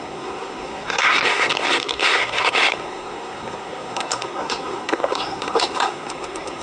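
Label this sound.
hand tools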